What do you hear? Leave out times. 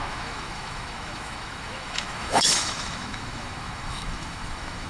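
A driver striking a golf ball off the tee.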